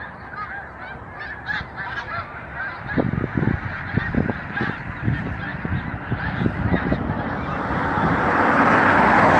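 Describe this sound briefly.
A large flock of snow geese calling in flight.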